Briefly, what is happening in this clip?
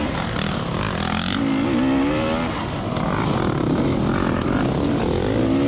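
Off-road motorcycle engine running hard, its pitch rising and falling again and again as the throttle is worked on and off.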